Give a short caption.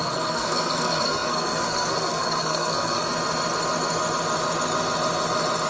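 Milling machine spindle running with a steady whine while a 3/8-inch twist drill is fed into a vise body casting, drilling pilot holes.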